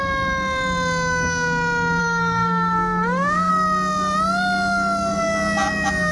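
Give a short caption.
Fire engine siren sliding slowly down in pitch.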